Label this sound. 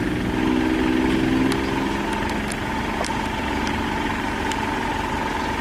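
vehicle engine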